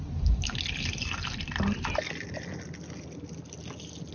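Hot coffee being poured from a coffee-maker carafe into a mug, a faint splashing trickle that is strongest in the first couple of seconds and then tails off.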